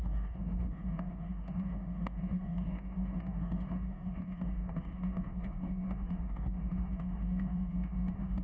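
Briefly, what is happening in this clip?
A vehicle engine running steadily at an unchanging pitch, with frequent knocks and rattles as the vehicle rides over the rough dirt track.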